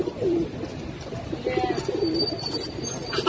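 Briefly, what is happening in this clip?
Domestic racing pigeons cooing: low, wavering coos repeated a few times.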